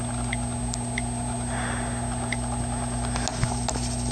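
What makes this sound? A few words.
keyboard click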